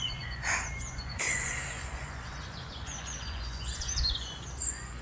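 Small birds chirping and singing over a low steady rumble, with one sharp knock about one and a half seconds in.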